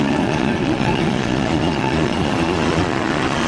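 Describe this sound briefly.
Heritage tram running along street track, its wheels rumbling on the rails.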